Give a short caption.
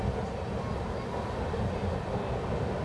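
Humsafar express passenger train running steadily, heard from on board: the coach's wheels make a continuous, even rumble on the track.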